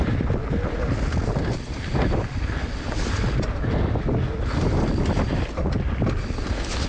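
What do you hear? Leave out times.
Mountain bike descending a dry, dusty dirt trail at speed: wind buffeting the camera microphone over the steady rumble of the tyres on loose dirt, with frequent small knocks and rattles from the bike.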